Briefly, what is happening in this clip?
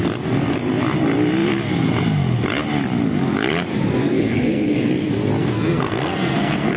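Several motocross bikes' engines revving up and dropping back over one another as the riders go over the jumps.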